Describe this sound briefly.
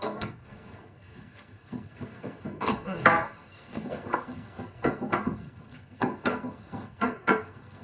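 Bathtub drain flange being unscrewed with a drain removal tool turned by a screwdriver: irregular metal-on-metal scraping and clinking in the drain.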